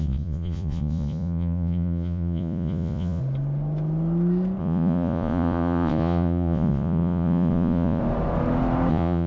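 BMW M2's N55 turbocharged straight-six with a catless downpipe, heard from inside the cabin, accelerating hard. The revs climb through one gear, drop at a shift about six seconds in, then climb again in the next gear.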